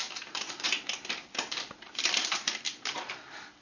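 Metallic anti-static bag crinkling and crackling in irregular spurts as it is handled and opened to take out a solid state drive.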